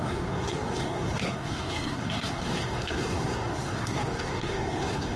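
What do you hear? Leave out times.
Scattered small clicks and knocks of a pointed hand tool and a metal tag being worked while a hole is punched through a nylon dog collar.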